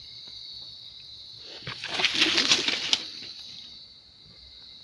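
A steady high-pitched insect chorus, with a loud rustle of leaves and brushing starting about one and a half seconds in and lasting over a second.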